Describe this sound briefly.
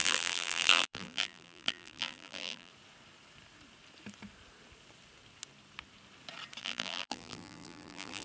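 Sliced onions frying and sizzling in a large black cooking pot over a wood fire as a metal ladle stirs them.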